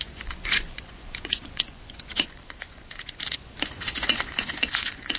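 Scattered light clicks and rattles of small hard objects being handled and moved about, with a denser run of sharper clicks about four and a half seconds in.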